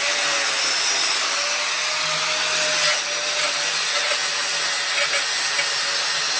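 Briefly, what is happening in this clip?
Angle grinder grinding a metal exhaust pipe fitting. Steady grinding with a motor tone that dips and wavers as the disc is pressed on and eased off.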